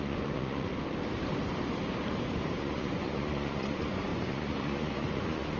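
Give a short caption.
Shallow mountain stream running fast over rocks and pebbles, heard close to the water surface: a steady, unbroken rushing and babbling of water.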